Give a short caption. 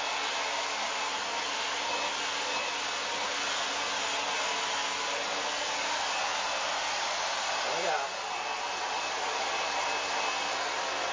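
Hand-held hair dryer running steadily, a constant rush of air with a faint steady whine, blowing a small dog's wet coat dry.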